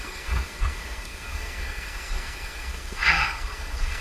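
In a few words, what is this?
wind noise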